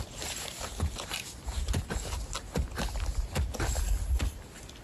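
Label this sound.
knocks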